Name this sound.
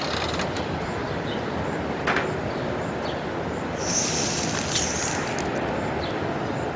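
dog breath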